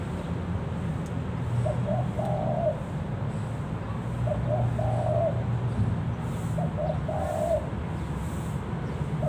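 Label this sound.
dove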